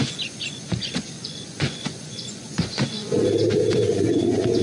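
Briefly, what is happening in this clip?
Outdoor wildlife ambience: many short bird chirps over a faint steady insect tone.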